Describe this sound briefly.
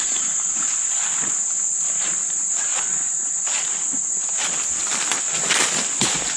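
Footsteps crunching through dry leaf litter at a walking pace, under a steady, high-pitched insect chorus.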